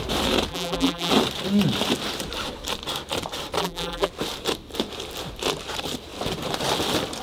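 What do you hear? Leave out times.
Foil-faced bubble insulation crinkling and crackling as it is cut and handled, a steady run of small crackles.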